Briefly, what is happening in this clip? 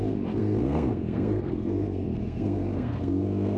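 Side-by-side UTV engine running under load while driving, its revs rising and falling again and again.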